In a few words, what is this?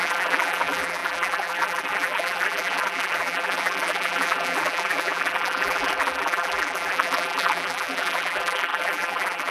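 applause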